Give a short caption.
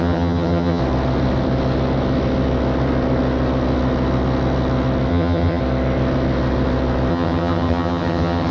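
Engine and propeller of a light aircraft running steadily at cruise power, heard close up from the pilot's helmet camera.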